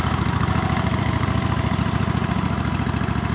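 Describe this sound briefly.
The tractor's 25-horsepower Briggs & Stratton engine runs steadily, driving the hydraulic pump that powers the wheel motors.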